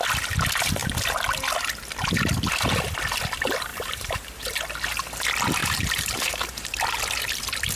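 Hands scooping and splashing through shallow muddy water and soft wet mud: irregular sloshes, drips and trickles, with a few louder splashes, the biggest about five and a half seconds in.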